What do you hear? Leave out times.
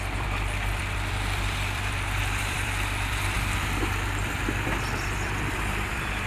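Caterpillar 416B backhoe loader's diesel engine running steadily under load while its front bucket pushes and spills railway ballast stone.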